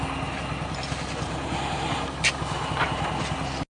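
A steady low engine hum, like a vehicle idling nearby, with a couple of faint clicks. The sound cuts off suddenly near the end.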